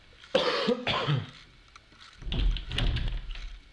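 A person coughing close to the microphone, two sharp coughs about half a second in, followed a second later by a longer throat-clearing.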